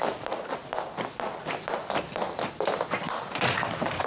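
A woman's footsteps on a hard wooden floor: sharp, evenly spaced clicks of shoes at about two steps a second as she walks across a room.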